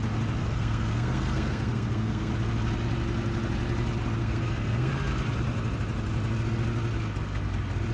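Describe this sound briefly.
Polaris snowmobile engine running at a steady cruising speed as it is ridden across lake ice, over a rushing noise of travel.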